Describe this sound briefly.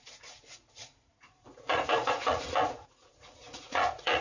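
Shaving brush working shave-soap lather, a wet scratchy rubbing in quick strokes.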